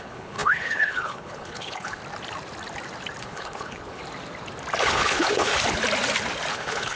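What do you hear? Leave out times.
Shallow river water running and trickling.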